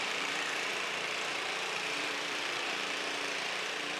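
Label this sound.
garden tractor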